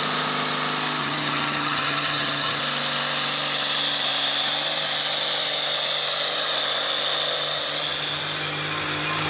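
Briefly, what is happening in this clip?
Deutz pulling tractor's diesel engine running hard under load as it pulls the weight sled, its note shifting as it goes.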